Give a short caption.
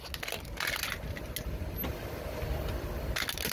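A car tyre rolling slowly over brittle objects and crushing them: a series of sharp cracks and crackles over the low rumble of the car.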